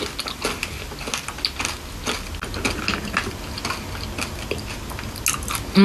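Close-up chewing and crunching of candy-shelled Cadbury Mini Eggs with chocolate mousse: a run of small, quiet crunchy clicks. A short voiced sound from the eater comes about five and a half seconds in.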